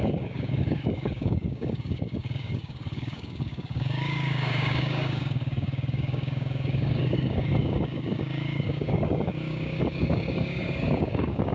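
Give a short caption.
Motorcycle engine running on the move, with many short knocks and rattles throughout.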